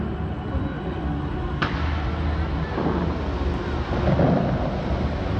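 Bellagio fountain show: water jets rushing and spraying across the lake, with one sharp crack about one and a half seconds in.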